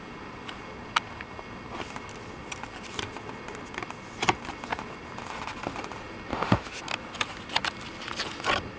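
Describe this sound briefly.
Packaging of an album crinkling and crackling as it is handled and unwrapped.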